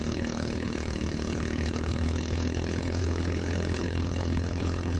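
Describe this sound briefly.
Racing go-kart engine heard from onboard, running hard through a lap.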